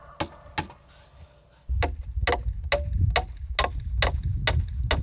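Hammer driving nails into a cedar framing stud: two blows, then a steady run of about eight blows at roughly two a second. Wind rumbles on the microphone under the later blows.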